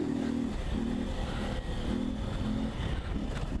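A motorcycle engine running under way, its note coming and going in short spells as the throttle is opened and eased, over heavy wind rumble on the microphone.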